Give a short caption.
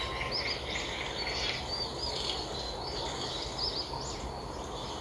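Many small birds chirping and trilling over one another, with a steady low background hiss.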